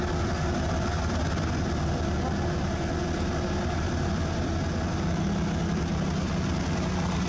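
HAMM single-drum road roller's diesel engine running steadily at work on gravel road base, a loud, even low rumble. About five seconds in, a second steady engine note joins it.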